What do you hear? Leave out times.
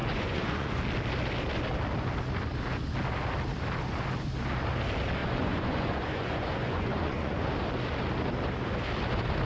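A vehicle engine runs steadily under heavy wind noise on the microphone.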